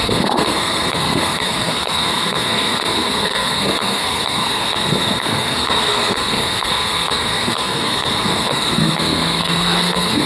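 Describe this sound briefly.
P-SB7 spirit box sweeping the AM radio band at 500 ms per step.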